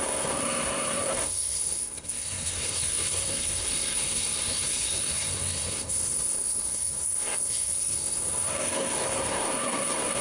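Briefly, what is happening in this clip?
Polishing machine with a cloth buffing wheel running against the bottom of a metal pressure cooker turning on a spindle: a steady machine whine.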